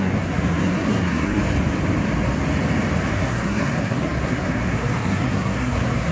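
Diesel engines of two Kobelco SK200 crawler excavators running steadily as they dig and swing soil into dump trucks, a continuous low rumble.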